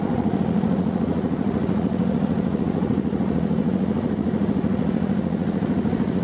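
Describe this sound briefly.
Domestic cat purring steadily, a low continuous rumble that swells and fades in a slow even rhythm with its breathing.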